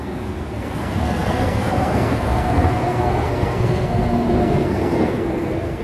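A steady low mechanical rumble with a faint hum in it, swelling about half a second in and easing off near the end, like a heavy vehicle or train passing.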